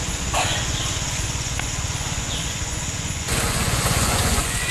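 Outdoor background noise: a steady low rumble with a few faint clicks and short high chirps, the hiss growing brighter at a cut about three and a half seconds in.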